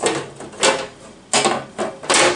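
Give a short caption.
Sheet-metal cover being fitted back onto a power supply's metal chassis: a run of sharp clanks and knocks of metal on metal as it is lowered, slid and seated.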